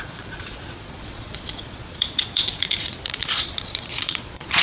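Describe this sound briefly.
Small sharp clicks and taps of hard plastic model-kit parts being handled and pressed together, in two scattered runs.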